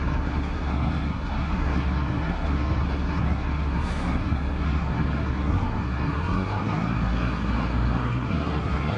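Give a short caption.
Cummins ISC inline-six diesel and Voith 864.3E automatic transmission of a 2002 Gillig Advantage bus, heard from inside.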